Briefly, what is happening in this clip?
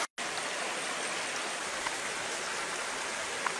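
Steady rushing of a flowing stream, broken by four brief dropouts at the edits.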